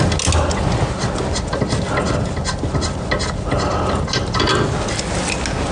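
Socket ratchet clicking several times in quick succession as the 19 mm caliper bolt is undone, then fainter, scattered clicks and scraping of the tool on the bolt.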